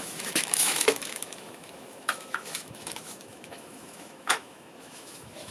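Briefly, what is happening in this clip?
Cardboard box and plastic wrapping crackling and rustling as an electric scooter is unpacked, with many sharp knocks and clicks.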